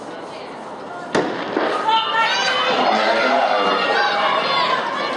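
A starting gun fires once, sharply, about a second in, sending the hurdles race off. Straight after it many spectators start shouting and cheering, louder than the murmur before the shot.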